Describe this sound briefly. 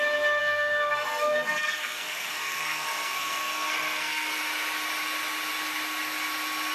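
Router motor on a homemade CNC machine running with a steady high whine.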